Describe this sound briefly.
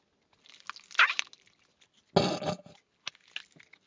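Sticky clicks and squishy crackles of a gel cleaning slime being stretched and squeezed in the hands.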